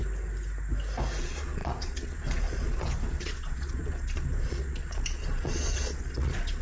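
Close-up eating sounds of two people eating rice by hand from ceramic plates: fingers mixing rice and curry, chewing, and scattered light clicks and taps against the plates.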